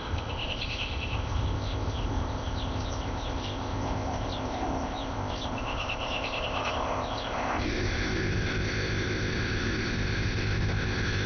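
Steady outdoor background noise with two short high trills, then from about eight seconds in the steady low rumble of a running motor vehicle.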